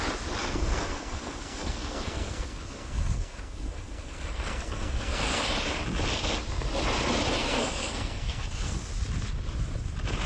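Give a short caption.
Wind buffeting the microphone while riding down a piste.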